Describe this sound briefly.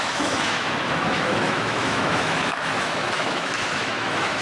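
Ice hockey play in an echoing arena: skates scraping on the ice under a steady wash of noise, with a few sharp clacks of sticks or puck, and indistinct voices of players and spectators.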